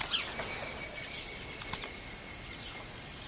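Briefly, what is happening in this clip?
Sparrows chirping.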